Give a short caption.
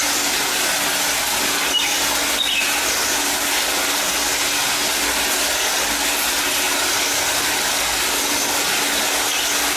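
Red-whiskered bulbul calls.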